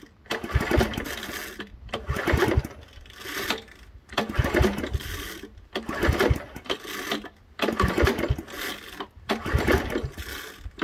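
Recoil pull-starter on a ride-on mower's 10 horsepower engine being pulled over and over, about one rattling pull every second and a half. The engine turns over with each pull but does not catch and run.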